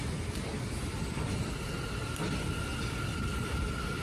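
Steady low rumble of a subway train out of sight, with a faint thin whine coming in about a second in.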